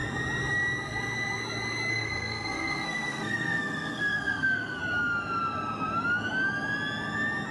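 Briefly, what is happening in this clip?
Ambulance siren sounding a slow wail.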